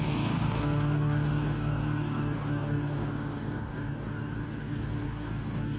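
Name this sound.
lawn mower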